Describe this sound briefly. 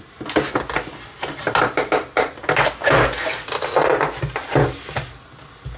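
Hard plastic clicks and knocks from a Play-Doh Burger Builder toy being worked by hand: its press lever is pushed down onto the dough and lifted again.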